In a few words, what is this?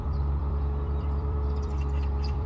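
hum and bird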